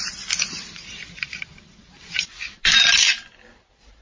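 A small plastic doll and her dress dropped into a white dish, a brief loud clatter of clinks about three seconds in. Before it come faint rustles and small clicks of the pieces being picked out of grass.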